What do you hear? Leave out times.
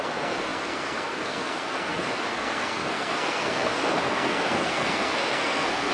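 Wind buffeting an outdoor microphone.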